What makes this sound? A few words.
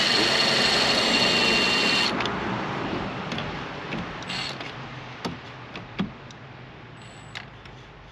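drill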